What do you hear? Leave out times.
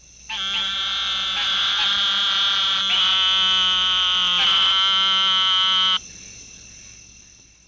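Eastern narrow-mouthed toad (Microhyla carolinensis) calling.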